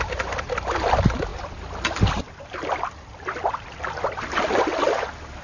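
Shallow river water splashing and trickling, with many small splashes close to the microphone.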